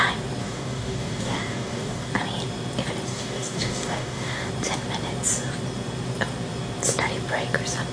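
A woman whispering close to the microphone, her words breathy and unvoiced, with sharp hissing 's' sounds standing out.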